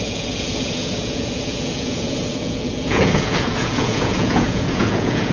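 Chain-drive garage door opener running as the sectional garage door opens, a steady mechanical hum at first; about three seconds in, louder rattling and clattering of the door moving in its tracks.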